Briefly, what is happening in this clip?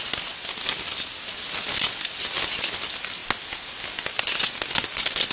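Hard plastic model-kit parts being handled, with scattered sharp clicks.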